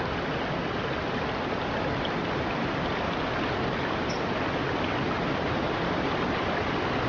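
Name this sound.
running water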